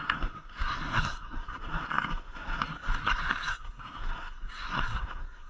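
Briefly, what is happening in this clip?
Saltwater spinning reel being cranked steadily to bring in a hooked fish under load, a continuous fluttering whir with irregular pulses throughout.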